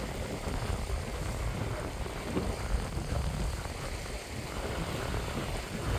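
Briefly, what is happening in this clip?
Wind buffeting the microphone in gusts, over the rush and splash of choppy water around a sailboat under way.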